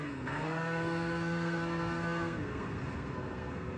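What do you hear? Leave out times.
Sachs Speedjet RS scooter engine running at a steady high pitch.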